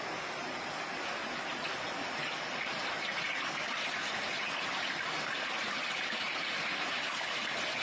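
Stream water running steadily over rocks, a little louder from about two and a half seconds in.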